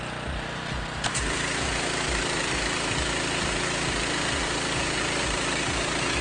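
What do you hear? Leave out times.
Simpson PS4240H pressure washer's Honda GX390 engine running steadily.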